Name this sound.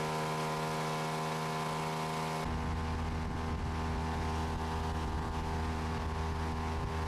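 outboard motor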